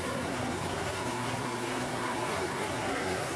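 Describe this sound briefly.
Kohler 180 kW diesel generator set running steadily at constant governed speed, its John Deere 6081 inline-six diesel engine sounding through the enclosure.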